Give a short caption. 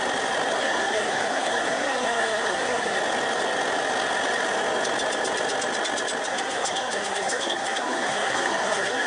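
A small forge running with a steady rushing noise, with a hum in it, while a steel bar heats in the fire.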